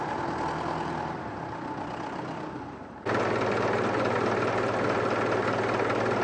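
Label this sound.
tractor engine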